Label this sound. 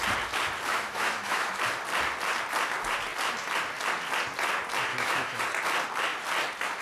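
audience applause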